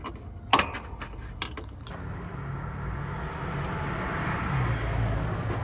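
A few sharp metal tool clinks, then a steady low engine hum that builds up over a few seconds and holds.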